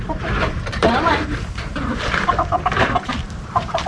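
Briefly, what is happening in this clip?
Chickens clucking in a stream of short, repeated calls while a person reaches in among them to catch one, the flock disturbed.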